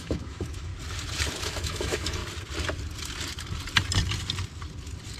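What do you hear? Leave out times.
Freshly lit kindling fire of dry leaves and bark crackling, with many quick irregular pops and ticks, over a steady low rumble.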